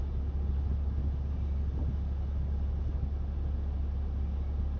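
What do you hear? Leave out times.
A car driving, with steady low road and engine rumble.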